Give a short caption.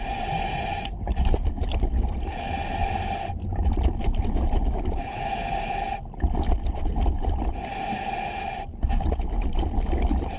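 Diver breathing through an EXO-26 full-face mask on a scuba regulator.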